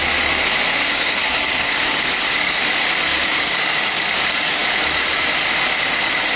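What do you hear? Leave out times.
Sawmill band saw cutting lengthwise through a teak log as it is pushed through the blade: a steady high whine over the continuous noise of the blade and motor.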